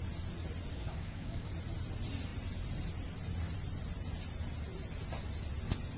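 Crickets chirring in a steady, high-pitched night chorus, over a low background rumble.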